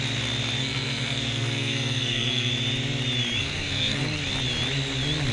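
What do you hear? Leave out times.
Syma X1 quadcopter's small electric motors and propellers whining steadily, heard close up from the 808 keychain camera fixed on top.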